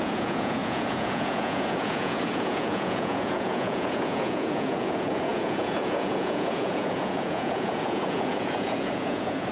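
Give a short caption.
Autorack freight cars of a CSX train rolling past close by: a loud, steady rumble and clatter of steel wheels on the rails.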